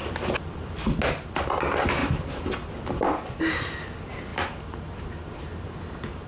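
A kitten batting at and clawing into a hole in a cardboard box: scattered scrapes and rustles of cardboard with a few sharp knocks, the loudest about halfway through.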